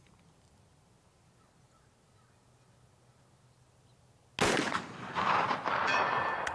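A single shot from a Mauser Model 71/84 rifle, chambered in 11mm Mauser, about four and a half seconds in. Its report rolls on and dies away over the next two seconds.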